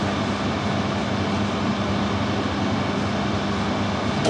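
Metal lathe running steadily at about 2000 RPM, spinning a milling-machine spindle with freshly pressed-on bearings in its chuck: an even machine noise with a constant hum and no roughness or whine from the bearings, which run smooth. Near the end there is a click and a short rising tone.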